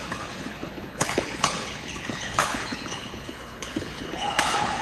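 Badminton rally: several sharp racket strikes on the shuttlecock, a second or two apart, with short squeaks of shoes on the court floor between them.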